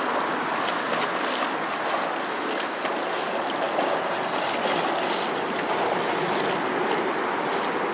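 Steady rush of lake water with small splashes, from a dog and a person swimming.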